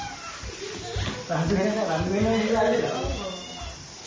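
A person's drawn-out, wavering voice, wordless or unclear, loudest from about one and a half seconds in for about two seconds.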